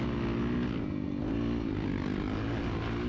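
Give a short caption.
Single-cylinder trail motorcycle engine running under throttle while riding, its pitch rising and falling as the throttle is opened and eased.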